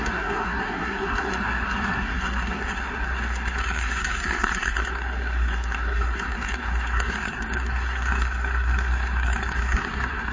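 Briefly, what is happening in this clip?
Motorcycle engine running steadily at cruising speed on a snowy gravel road, with heavy wind rumble on the microphone.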